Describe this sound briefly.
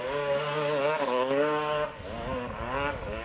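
Dirt bike engine held at high revs as it climbs a steep coal-waste hill, its pitch wavering up and down with the throttle and traction.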